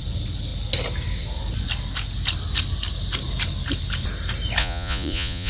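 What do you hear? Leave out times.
Gulab jamun dough balls deep-frying in ghee in a large karahi.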